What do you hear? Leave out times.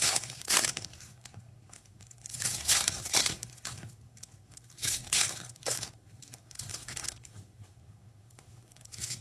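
Foil trading-card pack wrappers being torn open and crinkled by hand, in irregular short bursts of tearing and rustling, with packs and cards handled in between.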